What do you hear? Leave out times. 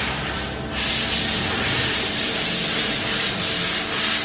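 A few sharp metal clinks as steel wheel-hub outer rings are handled.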